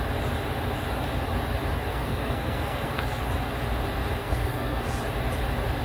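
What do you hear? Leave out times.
Engine of a rear-loading garbage truck running with a steady low rumble as the truck manoeuvres.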